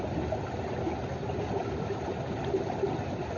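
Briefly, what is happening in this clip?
Steady low rushing outdoor noise, with a few faint knocks scattered through it.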